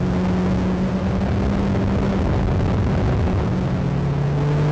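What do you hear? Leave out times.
Motorcycle engine heard from on board while riding through curves.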